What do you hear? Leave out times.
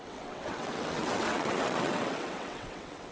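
Ocean surf: waves washing in and receding.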